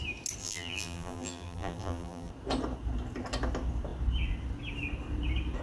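Small birds chirping repeatedly, with a few separate clicks and taps from hand tools being worked on a pulley puller fitted to a mower's blade adapter.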